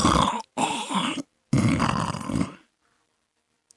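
A person snoring: three snores in quick succession, stopping about three seconds in.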